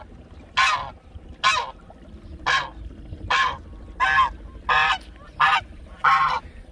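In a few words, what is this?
goose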